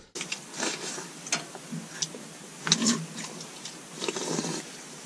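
Light scattered clicks and rustles of people eating from bowls with chopsticks, with small flurries of taps a few times.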